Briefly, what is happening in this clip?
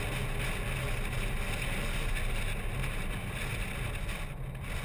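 Car engine and rushing wind heard from a hood-mounted camera while driving.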